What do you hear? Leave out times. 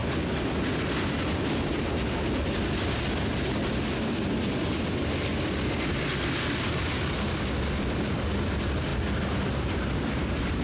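Flatcars of a freight train loaded with large pipes rolling past at close range: a steady, loud rumble and clatter of steel wheels on the rails.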